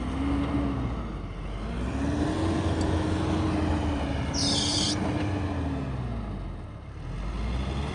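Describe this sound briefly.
Nissan Pathfinder R51's 2.5 dCi four-cylinder turbo-diesel revving again and again as it works through deep, frozen snow.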